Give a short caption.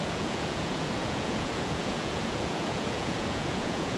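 Creek water rushing steadily over rocks, an even, unbroken hiss.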